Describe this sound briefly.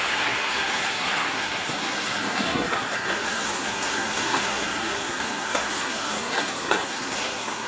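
Trams running through a tram-track crossing.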